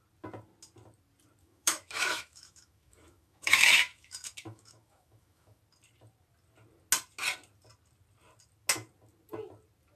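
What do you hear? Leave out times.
Steamed vermicelli noodles being rubbed and tossed by hand in a metal pot as water is worked in. Soft rustles and clicks against the pot are broken by a few short scraping rushes.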